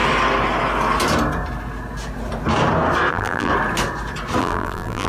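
Folding wooden attic ladder pulled down from its ceiling hatch by a rope. A steady scraping as the hatch swings open, then a run of knocks and clatters as the wooden sections unfold, loudest about two and a half seconds in.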